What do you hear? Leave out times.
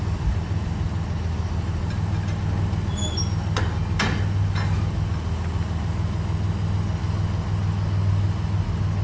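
Galloping Goose rail motorcar's engine running with a steady low drone as the car backs along the track.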